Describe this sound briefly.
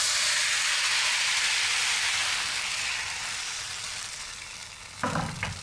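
Thin pancake batter sizzling as it hits a hot pan and is swirled around.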